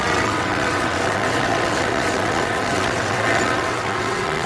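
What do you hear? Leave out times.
Ursus C-360 tractor's four-cylinder diesel running steadily under load, heard from inside the cab, with a high whine over the engine note and a constant mechanical rattle.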